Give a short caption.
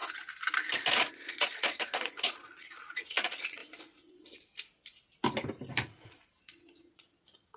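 Small plastic beads clattering and rattling as they are poured out of small plastic bags onto a plate, in several bursts with pauses between, with a few single sharp clicks.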